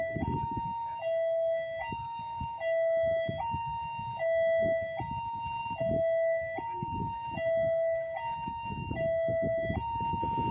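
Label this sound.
level crossing alarm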